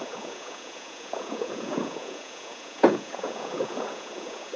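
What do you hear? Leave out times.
Canoe paddles stroking through calm water.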